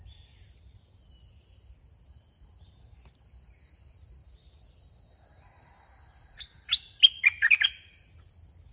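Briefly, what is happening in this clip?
Steady high-pitched insect drone, with a few faint bird notes.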